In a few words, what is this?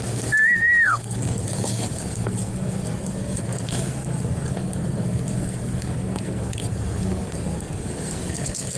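whistle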